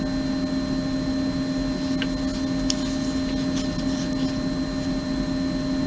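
Steady low electrical hum with a few fixed tones, and a couple of faint ticks about one and a half and two and a half seconds in.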